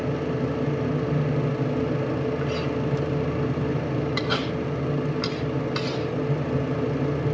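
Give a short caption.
Metal spatula scraping and knocking against a wok while shredded chicken is stir-fried.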